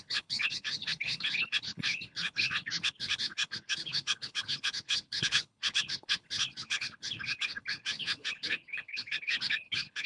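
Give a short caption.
Bird-lure recording of sooty-headed bulbuls (kutilang) in noisy, excited calling, mixed with calls of the kutilang emas bulbul.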